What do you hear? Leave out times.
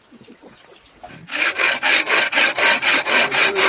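Hacksaw cutting through a fresh green bamboo pipe.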